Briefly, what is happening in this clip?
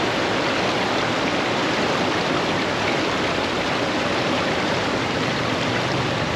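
A fast-flowing stream, swollen with high water, running steadily.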